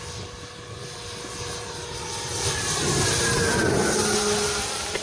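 Large-scale RC Taylorcraft's AXI electric motor and propeller whining through a low fly-by. The sound builds, is loudest about four seconds in as the plane passes closest, drops in pitch as it goes by, then fades.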